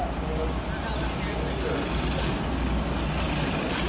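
Go-kart engines running at low speed on a dirt oval, a steady low hum, with people talking in the background.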